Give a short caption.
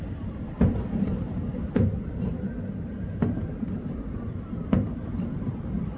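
Aerial fireworks shells bursting.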